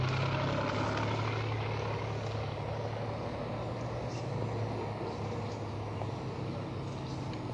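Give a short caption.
A heavy vehicle engine running steadily with a low rumble under the indistinct murmur of a crowd's voices.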